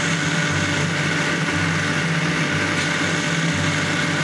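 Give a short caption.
Countertop electric blender running steadily as it blends cake batter: a loud, even motor hum under whirring noise.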